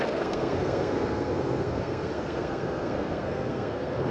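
Steady rushing noise of water pouring through a big river weir, the river running up after rain. A few light clicks near the start.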